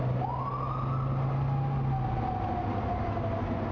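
Police motorcycle siren giving one wail, rising quickly about half a second in and then falling slowly, over steady road and engine noise heard from inside a following car.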